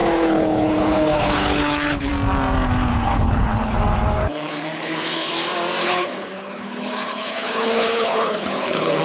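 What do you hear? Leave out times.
Sports sedan and GT race car engines at racing speed, revving up and down through the gears as cars pass, with more than one engine heard at once.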